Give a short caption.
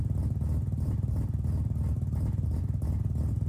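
Bridgeported rotary engine of a first-generation Mazda RX-7 idling steadily at the exhaust after a cold start, with a rapid, even pulsing beat.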